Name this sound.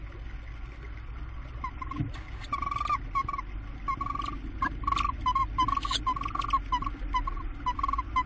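tawny owl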